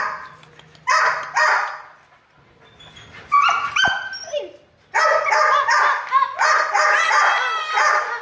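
Young dogs yapping with short, high-pitched barks: a few at first, a gliding whine-like yelp about three and a half seconds in, then a fast, steady run of yaps about three a second through the second half.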